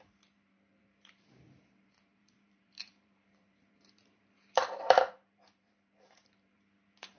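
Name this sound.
marker pen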